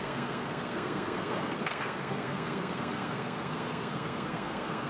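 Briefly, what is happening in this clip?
Handheld fiber laser welding gun firing along a seam in metal plate.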